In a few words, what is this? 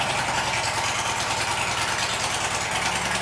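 motorcycle engine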